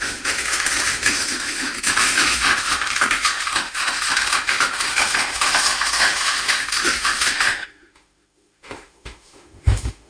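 A long flat smoother scraping through freshly poured self-leveling underlayment on the floor, a continuous rough scrape that stops abruptly about seven and a half seconds in. A few light knocks follow near the end.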